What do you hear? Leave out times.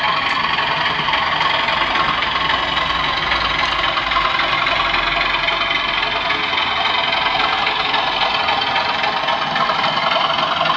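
Sound-fitted 00 gauge model of a Class 37 diesel locomotive: its ESU LokSound decoder plays a South West Digital recording of the English Electric diesel engine running as the locomotive hauls its train, through the model's small speaker.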